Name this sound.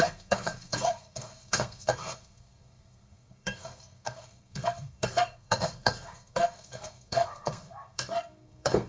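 spoon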